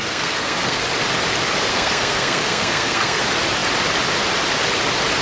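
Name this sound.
stream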